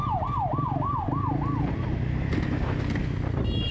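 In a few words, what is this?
siren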